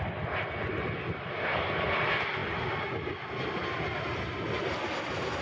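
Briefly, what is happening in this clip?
A British Airways Boeing 747-400's four Rolls-Royce RB211 turbofan engines on landing approach.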